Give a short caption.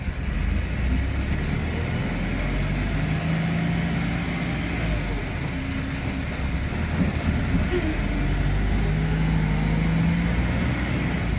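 Vehicle engine running with a steady low rumble.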